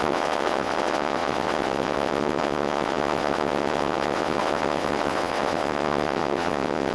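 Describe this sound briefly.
Steady helicopter engine and rotor noise, recorded from on board the helicopter.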